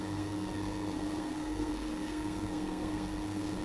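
Steady background hiss with a faint electrical hum of a few steady tones: the recording's noise floor between recited lines.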